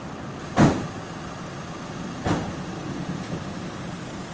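Street traffic noise with a steady low hum, broken by two short thumps: a louder one about a second in and a weaker one about two and a half seconds in.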